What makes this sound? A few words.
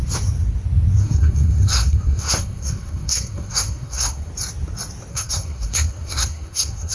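knife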